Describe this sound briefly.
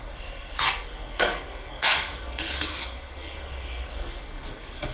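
A spoon stirring and scraping fine vermicelli through sticky syrup in a nonstick pan, with irregular clicks and knocks of the spoon against the pan.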